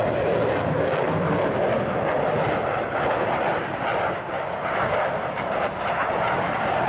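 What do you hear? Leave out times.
Twin-engine F/A-18 Hornet jet making a pass.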